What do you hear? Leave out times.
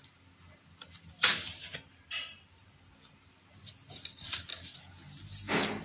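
Insulating tape being handled and pressed by hand onto the back of an LED TV panel: scattered light clicks and rubs.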